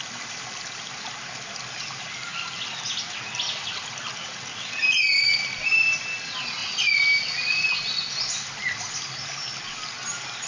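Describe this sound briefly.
Steady trickle of flowing river water.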